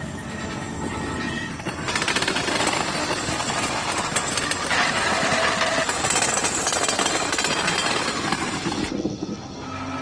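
Metal lawn chairs being dragged across a concrete pool deck: a loud, rough, rattling scrape that starts about one and a half seconds in and cuts off sharply near the end.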